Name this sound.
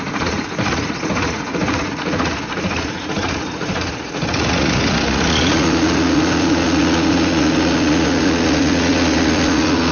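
tractor engine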